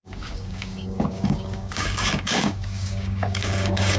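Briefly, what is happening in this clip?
Hand ratchet and metal tools clicking and clinking on the steel brake-line fittings of a brake proportioning valve: a few sharp clicks.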